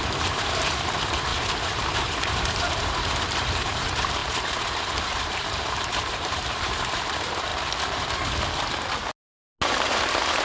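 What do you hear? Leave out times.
Rainwater gushing from a white plastic pipe and splashing onto a brick ledge and puddled ground, mixed with rain falling on the wet ground: a steady, dense splashing hiss.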